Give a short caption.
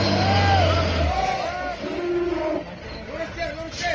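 Hino dump truck's diesel engine revving hard under load in two long surges, dropping back between them, as the stuck truck tries to pull free.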